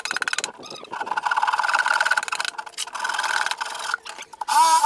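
Handsaw cutting plywood in a run of rasping strokes, each about half a second long. Near the end an electric jigsaw's motor starts with a rising whine and runs steadily.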